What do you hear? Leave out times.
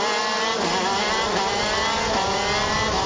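125 cc KZ shifter kart's two-stroke engine racing, heard from on board: the pitch climbs and drops again and again as it is revved up and shifted through its six-speed gearbox.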